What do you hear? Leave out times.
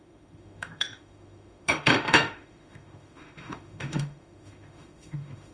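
A spoon scraping and tapping a plastic cup.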